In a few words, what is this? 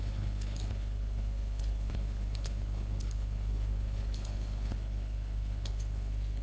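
computer mouse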